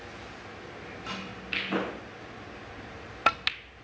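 Two sharp clicks of snooker balls striking, about a fifth of a second apart, near the end. Before them, a fainter short sound falls in pitch.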